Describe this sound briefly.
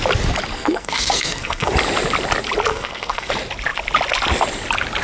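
A hooked brown trout splashing at the surface while being played on a fly rod.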